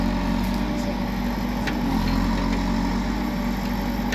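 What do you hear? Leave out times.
Heavy construction machine's diesel engine running steadily, its note shifting slightly a few times as it works under changing load.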